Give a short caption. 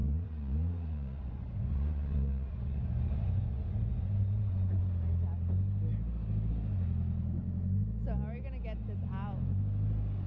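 Nissan 240SX engine running at low speed, its revs rising and falling in repeated throttle blips as the car creeps up ramps into an enclosed trailer.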